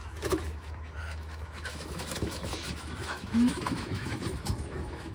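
Dogs play-fighting on a wooden deck: claws and paws clattering on the boards in quick irregular clicks, with a short low grunt from one of the dogs a little over halfway through.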